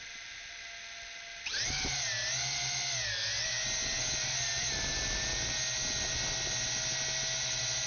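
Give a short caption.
Quadcopter drone's electric motors and propellers.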